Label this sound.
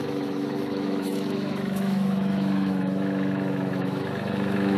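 lawn mower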